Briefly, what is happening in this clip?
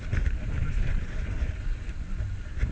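Wind buffeting the microphone of a camera carried on a moving bicycle: a steady, uneven low rumble.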